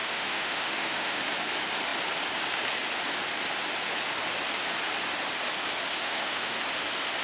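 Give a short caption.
Water of a spring-fed stream rushing over shallow rapids in a channel, a steady, unbroken rush.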